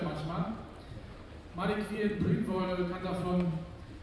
moers, moers festival, tent atmo and announcement
inside the festival circus tent at the 39th moers festival - audience atmosphere and an announcement
soundmap nrw - topographic field recordings and social ambiences
Moers, Germany, 4 June 2010